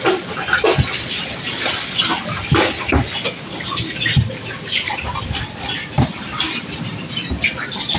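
A lemon being rolled and pressed under the palm on a cutting board: irregular soft knocks and rubbing, with a few heavier thumps spread through it.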